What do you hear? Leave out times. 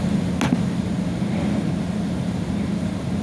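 Telephone ringback tone of an outgoing call.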